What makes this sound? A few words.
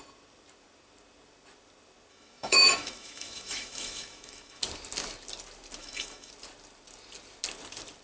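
hands marinating meat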